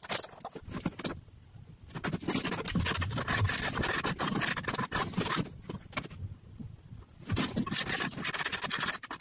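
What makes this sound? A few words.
scraper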